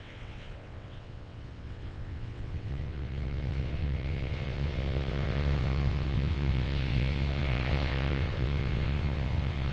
MSP Dog Park - MSP Dog Park 2022--7-10 18 1827
The sounds of the dog park next to Minneapolis/Paul International Airport. This is a great spot to watch planes when aircraft are landing on runway 12R. In this recording aircraft can be heard landing and taking off on Runway 12R and 12L and taking off on Runway 17. Some people and dogs can also be heard going by on the path.